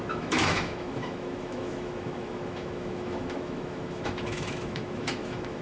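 Steady hum with a constant tone inside a JR West 475 series electric multiple unit car. A loud thump comes about half a second in, and a few faint clicks follow later.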